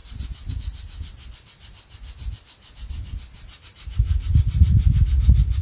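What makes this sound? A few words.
rumble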